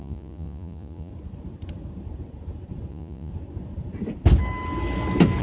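Low, steady rumble of a stationary vehicle idling, heard from inside the cab. About four seconds in comes a sharp, loud thump, then a steady beep for about a second that ends with a click.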